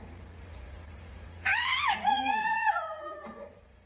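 A loud, high-pitched wailing cry about two seconds long, starting a little before halfway: it rises, dips, holds level, then slides down and trails off.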